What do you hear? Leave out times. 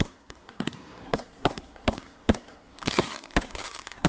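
Consumer aerial fireworks going off during a backyard show of 500-gram cakes and reloadable shells: dozens of sharp bangs at irregular intervals, some in quick clusters, with noise between them.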